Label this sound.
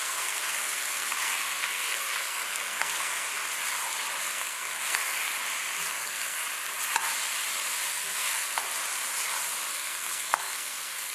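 frying chicken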